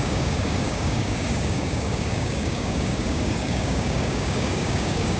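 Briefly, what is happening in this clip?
Wind rushing over the microphone of a moving motorbike.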